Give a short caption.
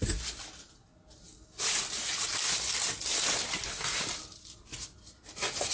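Hands rummaging through a cardboard box of foam packing peanuts and packaged items: rustling and crinkling in several bursts.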